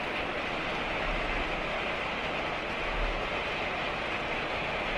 Valparaíso, Chile - Hapag-Lloyd ship, Valparaíso coast
1 December, 12:35